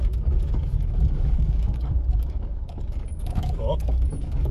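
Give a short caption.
Inside a Lada Samara rolling slowly down a rough, broken gravel track: a steady low rumble from the car and its tyres, with scattered knocks and rattles from the body and suspension on the uneven surface.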